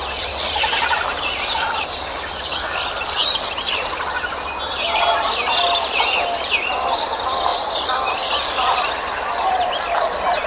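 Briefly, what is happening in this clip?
A chorus of birds chirping and calling, with many short calls overlapping.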